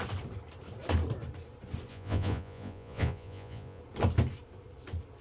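Irregular knocks and thumps, about six in a row, with rustling in between.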